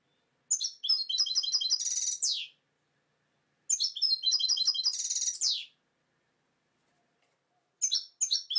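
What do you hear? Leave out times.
European goldfinch singing.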